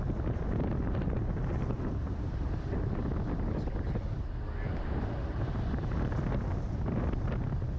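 Wind buffeting the microphone: a loud, steady rumble with no let-up.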